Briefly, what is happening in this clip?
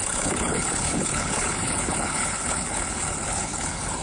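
Diesel engines of a Sonalika DI 750 tractor and a JCB 3DX backhoe loader running together, the tractor working under load as its rear blade drags loose soil.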